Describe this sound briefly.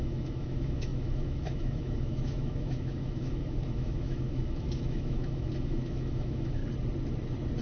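Eating by hand: soft chewing and fingers picking at rice and tearing fried milkfish over aluminium foil, making small scattered clicks and crinkles.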